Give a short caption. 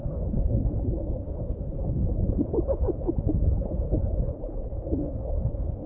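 Muffled low rumble of river rapids mixed with wind buffeting the microphone, a steady noise with little in the upper range.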